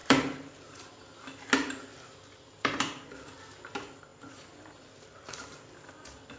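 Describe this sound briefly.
Besan dough being kneaded by hand in a stainless steel bowl.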